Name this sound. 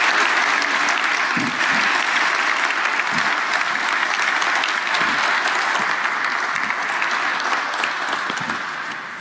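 applause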